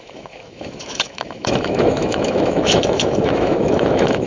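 Mountain bike rolling down a rocky dirt trail: scattered clicks and rattles from the bike, then about two seconds in a steady rushing noise of wind and tyres on dirt sets in, with more knocks and rattles over it.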